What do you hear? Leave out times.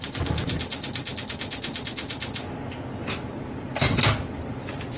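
Kitchen handling sounds: two loud knocks.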